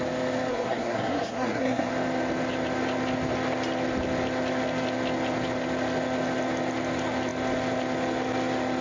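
A fishing boat's engine and deck machinery running with a steady, unchanging drone, with a few light knocks over it.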